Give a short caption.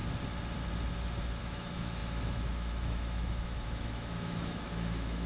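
Bobcat T66 compact track loader's diesel engine idling steadily while its arm holds a load.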